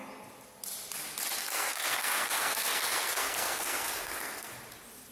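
Audience clapping, swelling about half a second in and dying away over the next few seconds.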